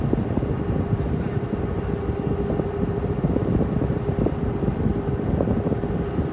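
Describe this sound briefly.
Steady road and engine noise inside the cab of a 2014 Ford F-150 with the 3.5 V6 EcoBoost at highway speed.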